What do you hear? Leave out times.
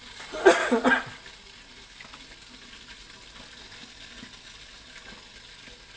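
Fish frying in hot oil, a steady sizzle throughout.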